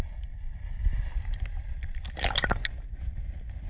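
Muffled low rumble of shallow seawater surging around a GoPro in its waterproof housing, sitting on the sandy bottom. A cluster of crackles and clicks comes about two and a half seconds in.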